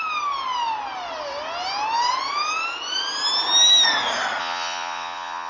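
Emergency-vehicle siren played as an example of the Doppler effect. Its wail sweeps down in pitch and back up, is loudest about four seconds in, then falls away and fades.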